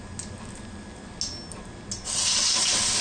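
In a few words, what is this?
frying batter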